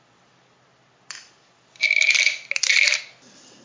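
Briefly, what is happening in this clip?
Plastic vitamin bottles being handled: caps clicking and tablets rattling as they are tipped out into a palm, alongside a wooden pill case. The sounds come in short, separate bursts of clicks and rattles with pauses between them.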